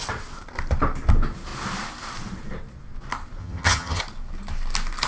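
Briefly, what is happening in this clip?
Upper Deck hockey card packs and their box being torn open and handled: irregular tearing and crinkling of pack wrappers and cardboard.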